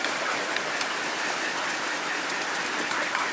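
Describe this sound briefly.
Miniature railway train running along the track, heard from the carriage: a steady running noise with scattered sharp clicks.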